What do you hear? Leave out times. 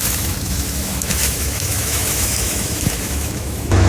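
Dry leaf litter and palm fronds crackling faintly now and then over a steady low rumble as a carpet python is let out of a bag onto the ground.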